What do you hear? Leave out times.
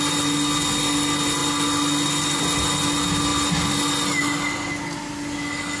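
Wire EDM (spark-eroding wire saw) machine running as it cuts thin brass sheet: a steady hum with a strong low tone and a few fainter higher tones, over the hiss of the water flushing the wire.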